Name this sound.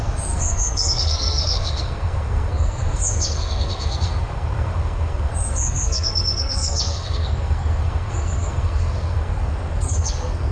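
songbird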